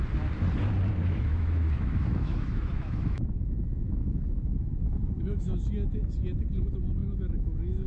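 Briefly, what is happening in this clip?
Wind buffeting a camera microphone in paragliding flight: a loud, steady low rumble.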